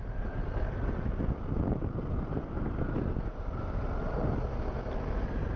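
Steady running noise of a motorcycle heard from the rider's seat: a constant rush of wind and road noise with nothing standing out.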